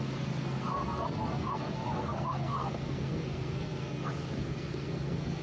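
Australian magpie singing softly: a quick run of warbling notes from about a half to two and a half seconds in, with a single note later. A steady low hum and wind noise lie underneath.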